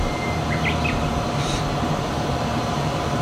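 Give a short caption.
A steady low outdoor hum with a constant tone.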